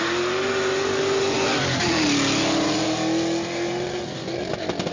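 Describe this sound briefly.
Drag-racing cars launching hard and accelerating away, engines revving up with a drop in pitch at each gear shift.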